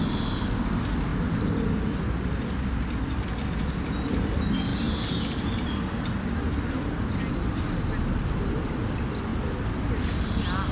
Leiden, Nederland - Von Siebold Memorial Garden (Hortus Botanicus, Leiden)
The Von Siebold Memorial Garden in the Hortus Botanicus in Leiden.
Binaural recording.
Leiden, Netherlands, 10 April 2016, ~12:00